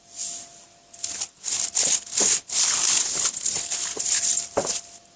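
Clear plastic film crinkling and rustling in repeated bursts as it is stretched over the mouth of a small glass jar and pressed around the rim, with a single sharp knock about five seconds in.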